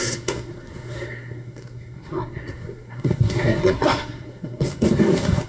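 Cardboard scooter box being worked open and shifted about on the floor: scraping and rustling with several sharp knocks, the loudest in the last two seconds.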